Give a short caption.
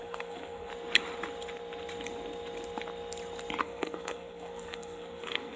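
Close-miked chewing of a soft, sticky daifuku mochi (sweet rice cake with a sweet paste filling), with many small wet mouth clicks and smacks over a faint steady hum.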